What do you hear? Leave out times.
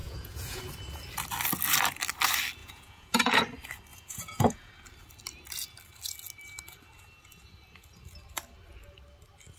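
Kitchen knife slicing a red onion on a wooden cutting board.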